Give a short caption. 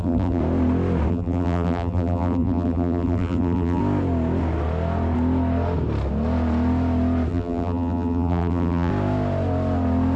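ATV engine revving up and down again and again under a steady low drone.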